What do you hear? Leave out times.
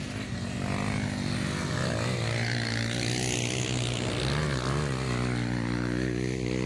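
Off-road dirt bike engines revving hard on a dirt course, the engine pitch rising and falling repeatedly with the throttle as the bikes ride past.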